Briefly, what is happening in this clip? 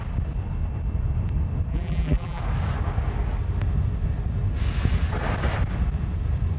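Fuelled Falcon 9 rocket venting on the pad, with a steady low wind rumble on the microphone.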